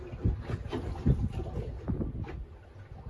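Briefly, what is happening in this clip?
Wind buffeting the microphone on a small boat in choppy water, with a gusty, uneven rumble. Irregular knocks come as the herring net is hauled in over the side.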